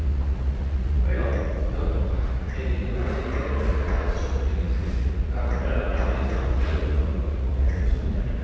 Ospedale Maggiore, Piazza dell'Ospitale, Trieste, Italy - corridor